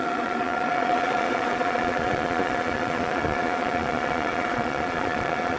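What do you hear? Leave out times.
OMG MB225 twin-shaft paddle mixer running empty: the drive motor and gearbox hum and whine steadily.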